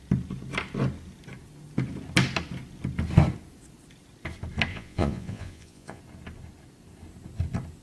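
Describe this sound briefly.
Cardboard jigsaw puzzle pieces being picked up, slid and set down on a tabletop by hand: irregular light clicks and taps in clusters.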